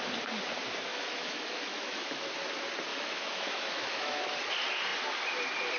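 Steady rush of a fast-flowing river running over rocks: an even hiss of water with no breaks.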